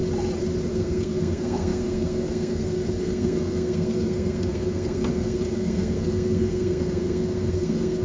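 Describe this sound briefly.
Hot oil sizzling and bubbling around spring rolls deep-frying in a pot, with diced meat sizzling in a wok as a spatula stirs it and now and then taps the pan.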